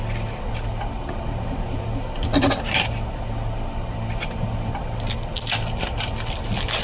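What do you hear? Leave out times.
Scattered taps, clicks and knocks of hands preparing food on a plastic cutting board, working with egg and bowl and handling tortillas, with a few light rustles.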